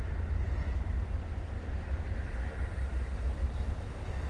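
Amtrak Superliner bilevel passenger cars rolling past close by, a steady low rumble.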